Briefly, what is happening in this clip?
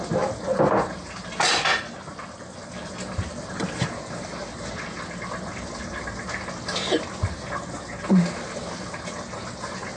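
Metal cookware being handled: pots, pans and lids clattering and clanking against each other and the counter.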